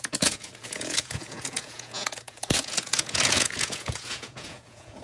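A cardboard Donruss hanger box of trading cards handled and torn open with gloved hands: crinkling, tearing and rustling of the packaging with many sharp ticks and snaps, busiest about two and a half to three and a half seconds in, then quieter near the end.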